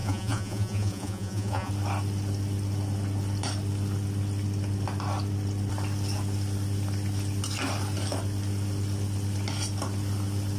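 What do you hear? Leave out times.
Sliced onions frying in hot oil in a stainless steel saucepan, a steady sizzle, while a metal utensil stirs them and clicks against the pan now and then.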